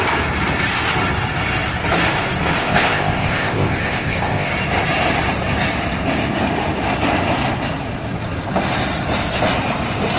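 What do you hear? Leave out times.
Pakistan Railways passenger coaches of an arriving express rolling slowly past, wheels clicking over the rail joints.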